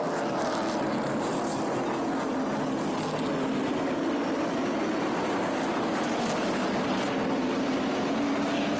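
Engines of a pack of racing pickup trucks running hard around a short oval. Their note sinks over the first few seconds and climbs again near the end as the trucks go through the turns.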